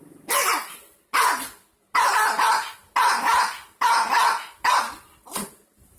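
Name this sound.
dog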